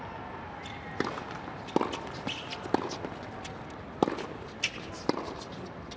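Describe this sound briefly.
Tennis rally.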